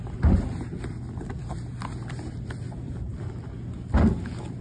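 Two dull thumps about three and a half seconds apart over a low steady hum: handling noise as a Nasco IV training arm is gripped and moved while its new skin is smoothed on by hand.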